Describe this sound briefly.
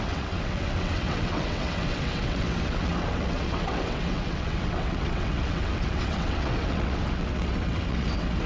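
Demolition excavator working with its hydraulic demolition jaws on a brick building: a steady engine drone under the crunch and clatter of breaking brickwork and falling rubble.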